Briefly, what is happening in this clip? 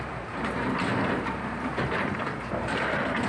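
Hyundai wheeled excavator demolishing concrete and brick-block walls: repeated crashing and crumbling of breaking masonry and falling rubble, over the steady rumble of the machine's engine.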